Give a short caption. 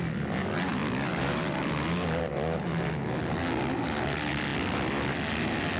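Racing ATV engines revving up and down, several at once, loud and continuous.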